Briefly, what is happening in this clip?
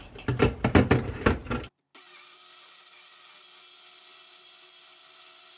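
Kitchen food-prep sounds with no speech.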